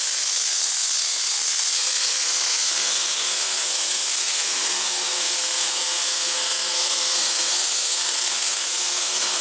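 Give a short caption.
Kärcher K2 Compact electric pressure washer blasting a jet of water onto a rough concrete wall: a loud, steady hiss of spray with a faint steady hum underneath.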